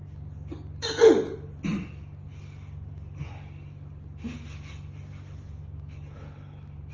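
A man's sudden involuntary gasps: a loud one about a second in, a shorter one just after, then fainter breaths. They come from spasms of his upper body and vocal cords, with shortness of breath. A steady low hum runs underneath.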